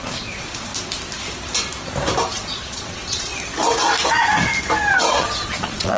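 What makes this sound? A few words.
puppy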